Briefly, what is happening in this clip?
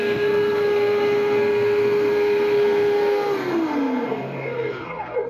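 Electric meat grinder motor running with a steady whine while grinding fermented fireweed (ivan-chai) leaves.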